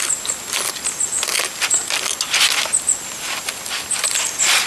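Knife cutting through a charred bannock grilled cheese sandwich on a plastic cutting board: several short scraping strokes, the strongest about one and a half, two and a half and four and a half seconds in.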